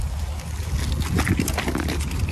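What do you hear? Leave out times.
Road bike's 32c tyres rolling over a cracked, weedy old concrete sidewalk: a steady low rumble with scattered clicks and knocks.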